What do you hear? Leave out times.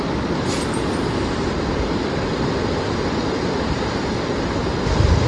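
Steady rushing of a fast-flowing river current.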